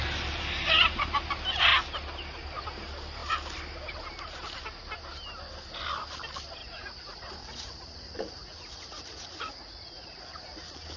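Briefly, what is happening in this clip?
A flock of chickens clucking, with short calls scattered through.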